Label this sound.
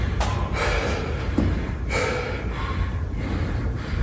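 breathing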